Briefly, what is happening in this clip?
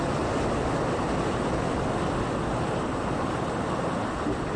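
Sea waves breaking and washing over rocks along the shore.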